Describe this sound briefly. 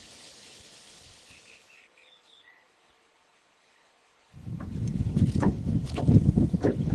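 Outdoor countryside ambience.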